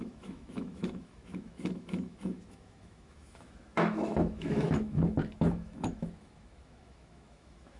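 Cast-iron lathe tailstock being handled: a run of light metallic clicks and knocks as its clamping nut is worked by hand, then louder clunks with a brief ringing rattle about four seconds in as the tailstock is tipped and set down.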